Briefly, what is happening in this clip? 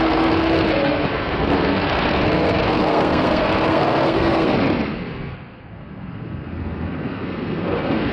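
Onboard sound of a radio-controlled Yak model aerobatic plane's motor and propeller at high power: a steady drone whose pitch steps up and down with the throttle, over rushing wind on the microphone.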